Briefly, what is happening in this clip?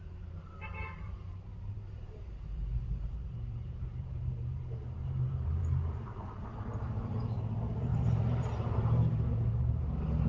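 A motor vehicle driving past on the street.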